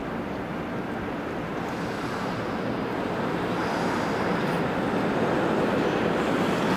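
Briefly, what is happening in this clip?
Kawasaki K-Car light rail vehicle rolling along its rails, a steady rumble that grows louder as the car approaches.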